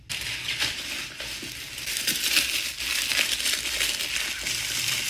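Plastic packaging bag crinkling and rustling continuously as it is handled and opened by hand, starting about a third of a second in.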